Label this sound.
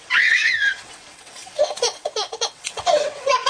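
child laughter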